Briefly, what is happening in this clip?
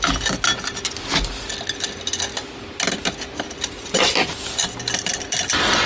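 Small metal screws and springs clinking and tapping as they are handled and fitted to the corners of a 3D printer's bed plate, with a scattered run of light clicks and knocks.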